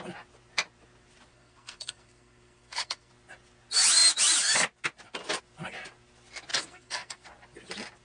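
Cordless drill run once for about a second, its pitch rising as it spins up, amid short knocks and clatter of handling wood and tools.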